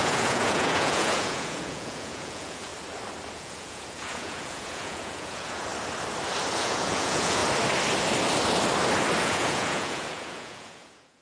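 Small sea waves washing onto a sandy beach: a surge at the start, a quieter stretch, then another wash building to a peak and fading away near the end.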